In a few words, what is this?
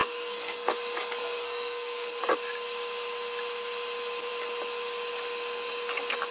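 fan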